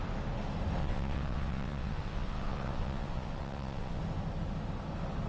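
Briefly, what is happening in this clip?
Car driving along a road: steady engine and tyre noise, with a heavier low rumble a couple of times.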